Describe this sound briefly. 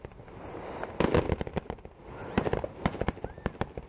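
Aerial fireworks going off.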